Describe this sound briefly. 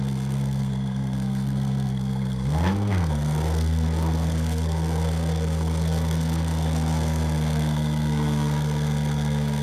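Sea-Doo XP personal watercraft's two-stroke engine running at speed under the rider.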